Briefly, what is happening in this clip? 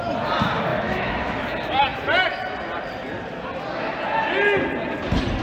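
Dodgeballs thudding and bouncing on a hard gym floor several times, under players' shouts and calls in a large, echoing gym.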